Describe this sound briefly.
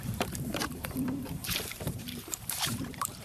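Irregular splashing and slapping of water at a kayak's side as a hooked rainbow trout is drawn in alongside, over a low rumble of wind on the microphone.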